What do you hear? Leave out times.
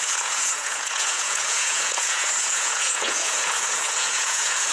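Ice hockey skate blades scraping and hissing on the ice.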